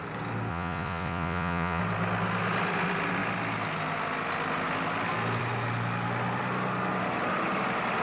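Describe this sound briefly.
New Holland M135 tractor's diesel engine working under load as it pulls a mouldboard plough through wet, heavy mud.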